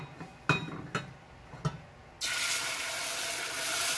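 A few sharp clinks, then about two and a half seconds in a sudden loud, steady sizzle as blended red chile sauce is poured into hot oil in a stainless steel pot, frying the sauce.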